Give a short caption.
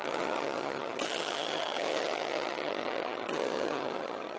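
A Basque pelota rally.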